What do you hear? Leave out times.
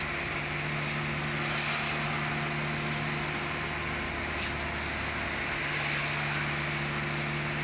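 Road noise heard inside a car cruising on a highway: a steady low engine hum under an even rush of tyre and wind noise.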